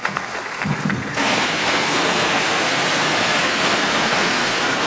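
Audience applauding: scattered separate claps at first, swelling about a second in to full, dense applause, which eases off slightly near the end.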